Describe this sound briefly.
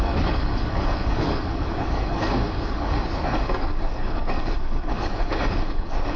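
Diesel railcar running along the line, heard from inside the car. A low engine drone carries a faint tone that rises slowly in pitch.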